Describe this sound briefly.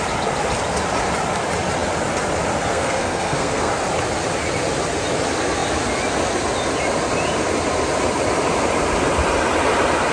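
Creek water rushing over rocks, a steady loud rush.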